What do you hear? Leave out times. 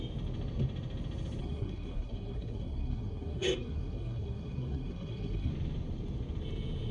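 Steady low rumble of a moving vehicle in city traffic, with horns tooting now and then.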